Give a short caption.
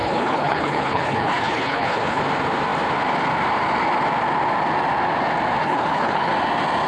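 Jet aircraft engines running: a loud, steady noise.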